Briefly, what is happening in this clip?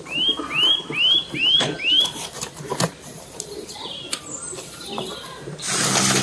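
Cheese scraped on a flat handheld metal grater.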